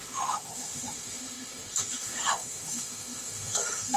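A spatula stirring and turning chicken pieces coated in thick masala in a nonstick kadai: a few short scrapes and one sharp tap of the spatula against the pan, over a faint steady hum.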